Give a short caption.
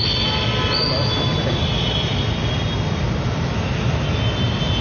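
Steady low rumbling background noise.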